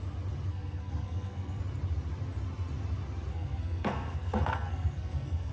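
Stainless steel milk pitchers clinking against the counter and each other, three quick knocks about three and a half seconds in and one more near the end, over a steady low hum.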